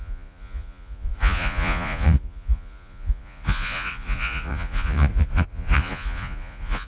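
A climber scrambling over a tiled roof ridge: scuffing and several sharp knocks of hands and shoes on the tiles, with loud rushes of breath on a head-mounted GoPro's microphone.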